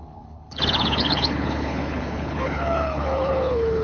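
Outdoor ambience cuts in suddenly under a second in. It carries a quick run of high bird chirps, then, from about two and a half seconds, a long drawn-out animal wail that slides down a little in pitch and then holds steady.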